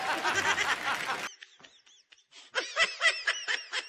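People laughing. About one and a half seconds in, the sound drops out briefly. Then a rapid run of short, repeated laughs follows.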